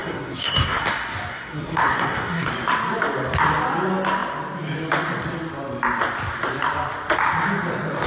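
Table tennis rally: the celluloid-type plastic ball clicks in a steady back-and-forth rhythm as it bounces on the table and is struck by the rackets, a hit or bounce every half second to a second.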